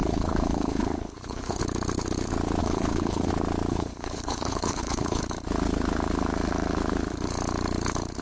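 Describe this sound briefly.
Domestic cat purring steadily while being brushed.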